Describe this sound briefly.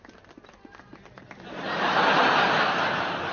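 Applause with separate hand claps.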